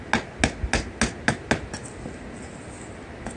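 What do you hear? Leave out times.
A small hammer striking a tool set into a wooden spoon blank on a chopping block.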